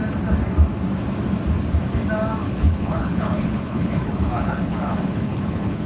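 Automated people mover train running along its guideway, heard from inside the car: a steady low rumble with occasional low thumps.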